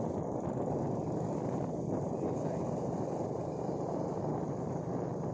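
Motor scooter running at steady road speed, with a constant rumble of wind on the microphone.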